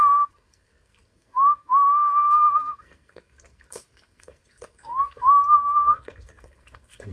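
A person whistles a call three times. Each note is a short upward slide into a pitch held steady for about a second, and the first is already sounding at the start. Faint clicks of puppies eating kibble from a metal pan come between the whistles.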